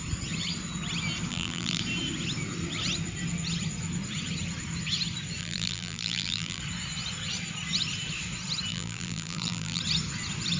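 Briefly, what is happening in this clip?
Open-field ambience: many small birds chirping throughout over a steady high insect drone and a low steady rumble.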